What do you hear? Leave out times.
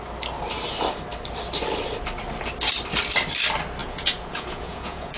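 Eating cup ramen with chopsticks: scattered light clicks of the chopsticks against the bowl.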